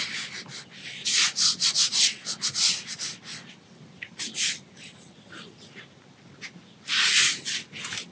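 Fine round brush flicking short strokes across watercolour paper to paint grasses: a faint dry scratching. A quick run of strokes comes first, then a few scattered ones and a longer stroke near the end.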